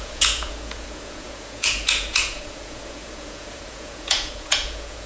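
Canon EOS 5D's mode dial and top-panel buttons being worked, giving about six sharp, separate clicks: one, then three in quick succession, then two more.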